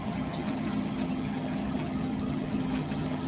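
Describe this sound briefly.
Aquarium filter pump running: a steady hum with water flowing through the tank.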